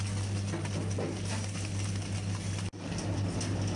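Electric wet grinder running steadily with a low motor hum as its stone grinds chutney paste in the turning steel drum. The sound drops out for an instant about three seconds in, then resumes.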